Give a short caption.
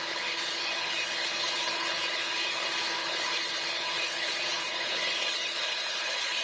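Gas-powered concrete cut-off saw running at full throttle with its blade grinding into concrete, a steady unbroken whine.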